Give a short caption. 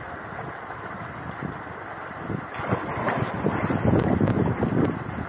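Water splashing in an outdoor pool, with wind buffeting the microphone.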